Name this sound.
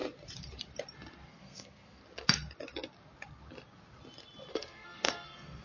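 clay shards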